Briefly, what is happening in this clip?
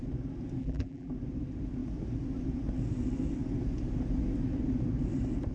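Steady wind buffeting and road rumble on the microphone of a bike-mounted action camera riding at speed in a pack of road cyclists, with a few sharp clicks scattered through.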